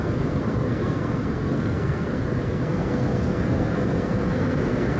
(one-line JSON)
{"title": "Mimet, France - Le vent", "date": "2017-05-07 09:29:00", "description": "Le vent à travers un pylone THT\nWind through a THT pylon", "latitude": "43.40", "longitude": "5.49", "altitude": "495", "timezone": "Europe/Paris"}